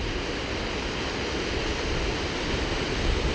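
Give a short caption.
Steady rush of a waterfall cascading over rocks: a constant, loud noise with a deep rumble underneath.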